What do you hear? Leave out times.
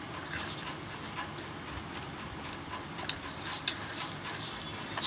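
Close-up eating sounds of a person eating by hand.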